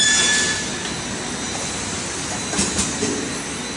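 Automatic labeling machine and its conveyor running: steady mechanical noise, with a brief high squeal right at the start and a single sharp click about three seconds in.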